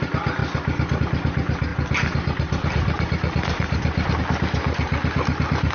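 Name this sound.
dirt bike engine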